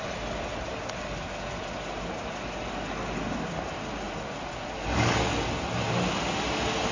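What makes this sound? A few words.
convertible top motor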